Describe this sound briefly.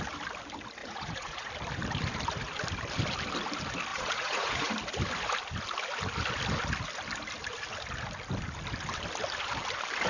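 Sea water rushing and churning past the stern of a sailing yacht under way, a steady hiss.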